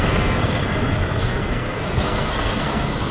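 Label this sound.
backup alarm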